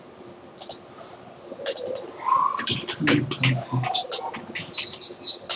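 Computer keyboard keys and mouse buttons clicking: a couple of single clicks at first, then a quick irregular run of clicks from about one and a half seconds in.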